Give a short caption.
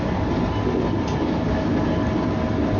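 Interior of a JR West 221 series electric train running at speed: a steady rolling rumble of wheels on rail, with a steady whine held under it throughout.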